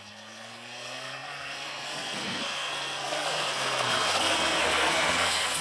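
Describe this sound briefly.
Race car engine revving up and down through gear changes as the car approaches, passes close and pulls away on a loose dirt track.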